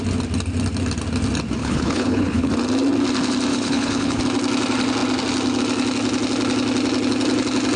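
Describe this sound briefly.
Chrysler 440 big-block V8 with a cross-ram intake and a 760-lift cam, running on an engine stand. It starts at a choppy, uneven idle.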